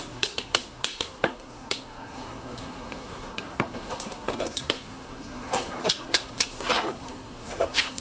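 Long flat metal spatula blades tapping and scraping on a plastic cutting board and against each other while fish-cake paste is spread, cut and rolled. There is a quick run of sharp clicks, then quieter scraping, then another cluster of clicks and scrapes near the end, over a steady low hum.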